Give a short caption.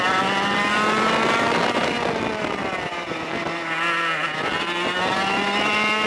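Racing kart's 100cc two-stroke engine heard onboard.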